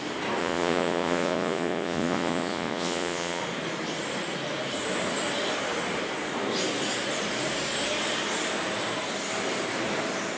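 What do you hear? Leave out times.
Several radio-controlled race trucks' motors running on a track in a large echoing hall, their pitch rising and falling again and again as they accelerate and brake through the corners.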